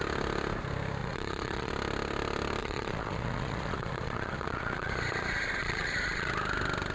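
Go-kart engine running, heard from a camera mounted on the kart, with a quick run of sharp clicks and rattles in the middle.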